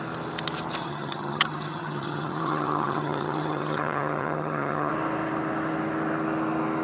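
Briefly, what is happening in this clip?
Bell 47J2-A helicopter in flight, its piston engine's steady hum and main-rotor beat growing louder as it approaches.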